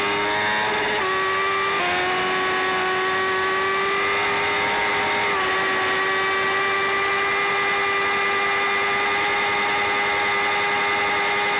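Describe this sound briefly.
Sport motorcycle engine held at high revs at speed: a steady high-pitched drone over a rushing noise.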